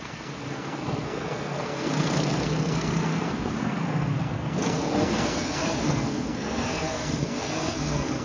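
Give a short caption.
1989 Ford Mustang fox body's engine running and being revved, its pitch rising and falling several times.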